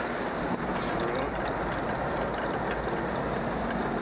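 Vehicle engine running and road rumble, heard from inside the cab while driving along a country road.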